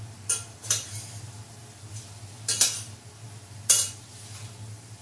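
A cooking utensil clinking against a metal pan while food is stirred: a few sharp clinks spaced unevenly, over a steady low hum.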